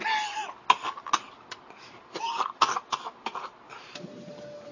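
A person coughing several times in short, harsh bursts, the longest near the start, the rest spread over the next three seconds.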